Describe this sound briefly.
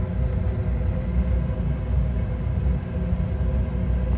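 Armstrong Air gas furnace running with its gas burners lit: a steady low rumble with a faint hum.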